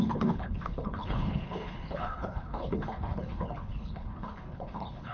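Two thumps close together at the start, then scattered bird calls.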